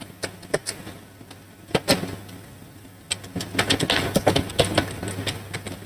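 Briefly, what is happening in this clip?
Typing on a computer keyboard: clusters of key clicks in irregular bursts with short pauses between them.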